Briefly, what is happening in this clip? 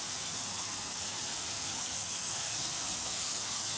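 Steady, even hissing rush of background noise with no distinct events.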